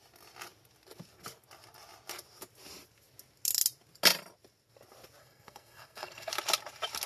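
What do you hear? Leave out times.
Blade cutting the plastic shrink-wrap on a trading card hobby box: scattered sharp clicks and taps with short stretches of slicing and rustling.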